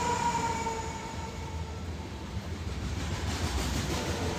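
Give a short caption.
CSX freight train passing close by.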